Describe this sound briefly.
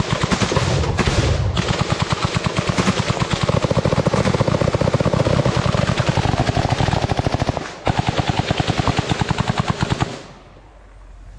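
Heavy automatic small-arms fire from rifles and machine guns, shots running together in long continuous strings.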